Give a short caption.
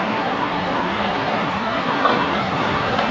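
Steady outdoor urban background noise, a hum of traffic.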